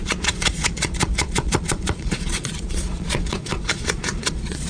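Foam ink blending tool dabbed rapidly against the torn edge of a paper card: a quick run of soft taps, several a second, thinning out about two seconds in, then a few louder taps before the quick dabbing resumes.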